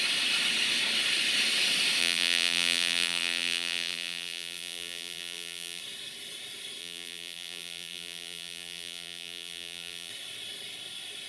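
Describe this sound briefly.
Reșița-built narrow-gauge steam locomotive Cozia 1 venting steam with a loud, steady hiss.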